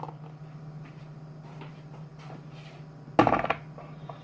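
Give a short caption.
Freshly boiled water poured from an electric kettle, with several sharp clunks as the kettle and crockery are handled. A steady low hum runs underneath.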